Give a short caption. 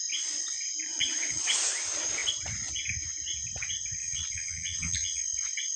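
Night insects trilling steadily.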